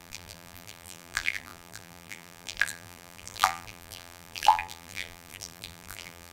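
Bare feet moving in a basin of water, making faint sloshes and plops; four louder plops, each with a quick falling pitch, come about a second apart in the middle.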